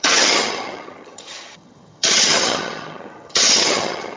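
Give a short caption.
WE gas blowback airsoft Glock pistol firing five short rapid bursts, each a quick rattle of shots that rings on in the echo of a large concrete hall. Faint ticks in the gaps between bursts.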